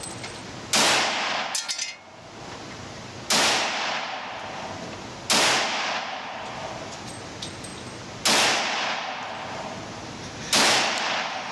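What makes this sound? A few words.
pistol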